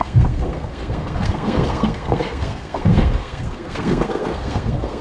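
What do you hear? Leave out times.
Wind buffeting the microphone over choppy sea water slapping around a boat, with irregular low thumps.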